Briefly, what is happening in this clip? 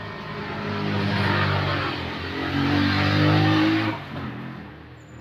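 A motor vehicle's engine passing close by. It grows louder, dips briefly.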